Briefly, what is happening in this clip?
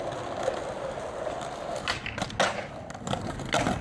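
Skateboard wheels rolling on concrete.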